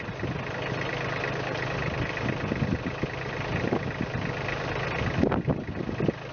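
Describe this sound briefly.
An engine running steadily at idle.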